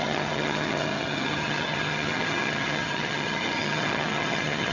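Okamoto Grind-X PRG6DXNC CNC rotary surface grinder running under power: a steady, even mechanical noise with a constant low hum.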